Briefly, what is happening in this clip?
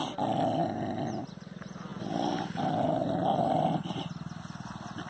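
A dog growling in long, rough bouts broken by short pauses.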